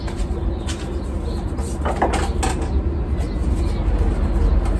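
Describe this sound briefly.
A few light knocks and rustles from items being handled in the back of a van, over a low steady rumble.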